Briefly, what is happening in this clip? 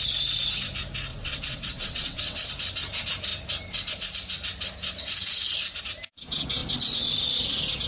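Female common iora calling nonstop: a fast, harsh, rasping chatter, broken every so often by quick runs of rising whistled notes.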